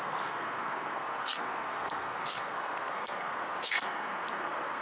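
Knife blade scraped down a ferrocerium fire steel to throw sparks into a dry-grass tinder nest: several short, sharp scrapes at irregular intervals, the longest about three-quarters of the way in.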